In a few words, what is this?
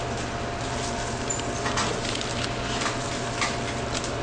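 plastic bag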